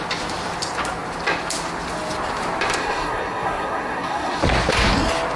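A front door being pushed shut: two heavy thuds close together near the end as it closes and latches. A few faint light clicks come before it.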